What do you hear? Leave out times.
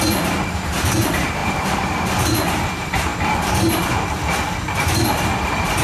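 Antique flat-belt-driven engine lathe running while turning a steel boring bar.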